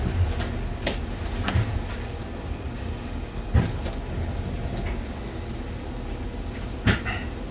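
Hamburg U-Bahn DT3-E train standing at a platform, heard from the driver's cab: a low steady rumble broken by a few sharp knocks and clicks, the loudest about three and a half and six and a half seconds in.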